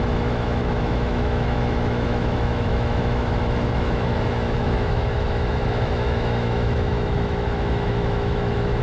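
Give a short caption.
Motor scooter running at a steady cruise.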